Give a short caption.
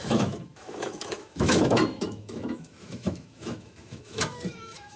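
Irregular metal knocks, clanks and scrapes of hand work under a truck as a fuel tank and its mounting straps are fitted back into place.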